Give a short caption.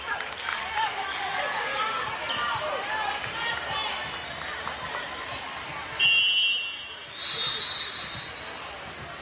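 Indoor volleyball rally: volleyball hits on the hardwood court mixed with overlapping voices of players and spectators calling out.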